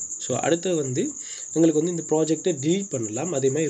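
A man talking over a continuous high-pitched trill.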